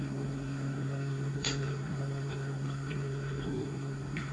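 Close-miked chewing of grilled sirloin steak: soft, wet mouth clicks at uneven intervals, with one sharper click about one and a half seconds in. A steady low hum runs underneath.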